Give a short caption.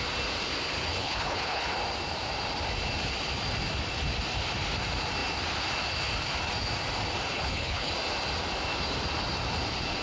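B-1 Lancer bomber's jet engines running loud and steady, a high whine over a deep rumble.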